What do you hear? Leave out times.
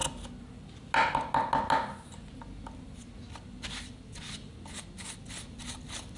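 Small metal hand tool scraping and picking at the wooden handle of an old folding pocket knife: scattered faint scrapes and ticks.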